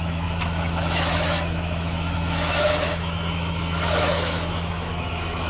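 An aluminium straight edge scrapes across wet concrete in short swishes about every second and a half. Under it, a diesel truck engine runs with a steady low drone.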